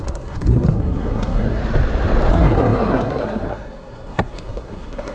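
Wind buffeting the microphone along with rolling noise from an electric mountain bike being ridden, in uneven gusts, with one sharp click about four seconds in.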